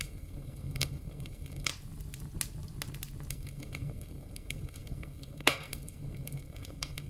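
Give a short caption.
Wood campfire of split logs crackling.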